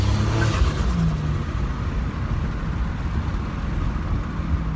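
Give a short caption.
Buick Grand National's turbocharged 3.8-litre V6 heard from inside the cabin while driving. Its note holds steady.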